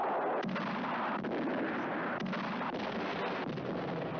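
Film battle sound: a continuous din of exploding artillery shells, with a few sharp gunshots cracking through.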